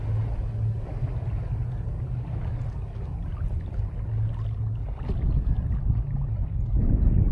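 Wind buffeting the microphone: a steady low rumble that gusts louder near the end, with a few faint clicks.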